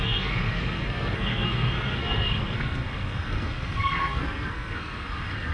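Steady low rumble with faint bird calls over it: thin high whistles near the start and again around two seconds in, and a short call with a quick dip in pitch about four seconds in.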